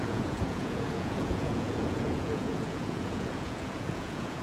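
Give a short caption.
Heavy rain falling steadily in a continuous hiss during a thunderstorm.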